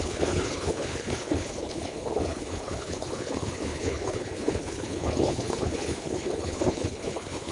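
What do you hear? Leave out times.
Near-gale wind gusting and buffeting the microphone, with surf breaking on a sandy beach underneath.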